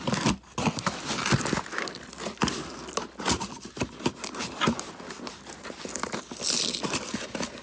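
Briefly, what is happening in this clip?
Clear plastic packing tape being ripped and peeled off a cardboard shipping box, with the cardboard flaps scraping and crinkling: a long, irregular run of rips and sharp clicks.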